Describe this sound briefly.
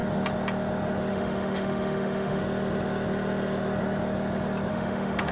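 Small engine of a portable generator running at a steady, unchanging hum. Scattered light metallic clicks and clinks come from a new electric drum-brake backing plate being handled and fitted onto a trailer axle spindle.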